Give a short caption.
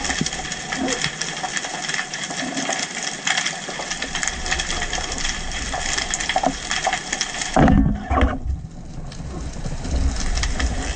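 Underwater ambience picked up by a diver's camera housing: faint, constant crackling and clicking, with low rumbles of water moving around the housing as the diver swims.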